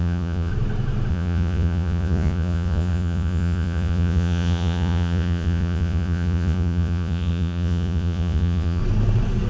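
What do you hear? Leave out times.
Inside a car in slow, heavy city traffic: a steady low rumble of engine and road noise, with short car horn toots from the surrounding traffic a few times.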